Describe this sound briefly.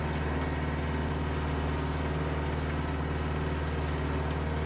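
Kioti DK40se tractor's diesel engine running steadily while the tractor pulls a landscape rake.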